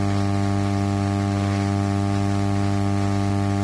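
Steady electrical mains hum: a low, even buzz with a ladder of overtones that holds at one level throughout, with nothing else over it.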